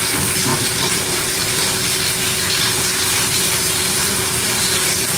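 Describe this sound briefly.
Steak sizzling in a frying pan: a steady frying hiss with small crackles and a few light clicks of a utensil against the pan, over a steady low hum.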